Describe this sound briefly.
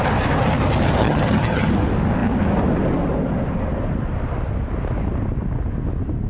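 Aircraft engines in flight.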